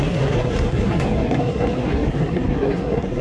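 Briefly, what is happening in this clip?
Model freight train rolling past: a steady rumble with the wheels clicking rhythmically over the rail joints.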